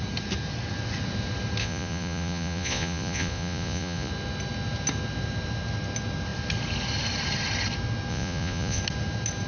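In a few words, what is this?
torque wrench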